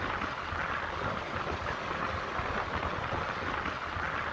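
Wind and handling noise on a handheld phone microphone: a steady rushing with a low, uneven rumble underneath.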